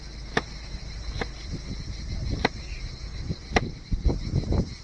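Sharp knocks of a knife on a cutting board, four clear strikes about a second apart and softer low knocks near the end, as vegetables are cut for menemen. A steady high insect chorus runs underneath.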